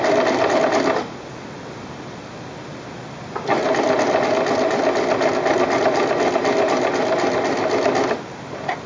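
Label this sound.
sewing machine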